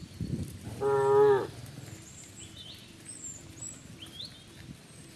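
A cow moos once, short and loud, about a second in. Birds chirp in the background.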